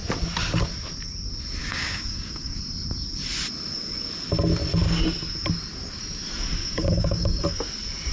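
A steady high-pitched insect drone, with bursts of close rustling and bumping from clothing and camera handling about halfway through and again near the end.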